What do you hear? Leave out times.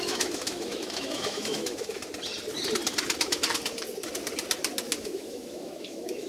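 A loft full of pigeons cooing continuously, many birds at once in an overlapping chorus, with occasional short higher calls.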